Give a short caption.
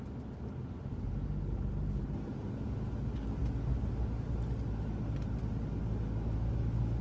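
Car driving along a road, heard from inside the cabin: a steady low engine and tyre rumble.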